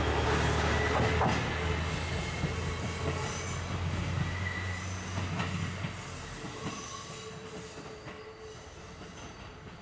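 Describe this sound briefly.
KiHa E130 diesel railcar running, heard first as a loud steady engine hum inside the car.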